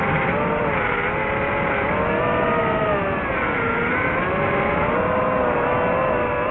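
DJI FPV quadcopter's motors and propellers whining in flight, as several stacked tones over a rushing noise. The pitch dips about three to four seconds in, then climbs back as the throttle changes.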